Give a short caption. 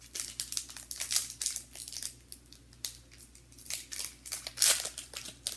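A football card pack's foil wrapper being torn open and crumpled by hand.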